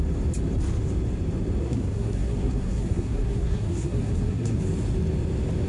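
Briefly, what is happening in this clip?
Steady, loud rumble heard inside a jet airliner's cabin as it rolls along the runway just after landing, with engine and wheel noise and a constant low hum.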